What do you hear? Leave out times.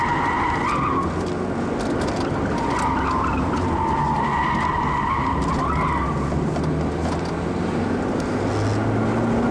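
Ford Escort driven hard through an autocross course, heard from inside the cabin: the engine running under load, changing pitch with throttle.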